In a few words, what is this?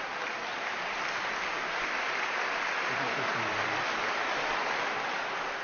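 audience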